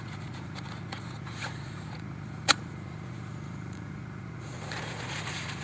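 A match struck with one sharp scratch about two and a half seconds in, then the small cannon's fuse catching and burning with a hissing, crackling sputter from about four and a half seconds in.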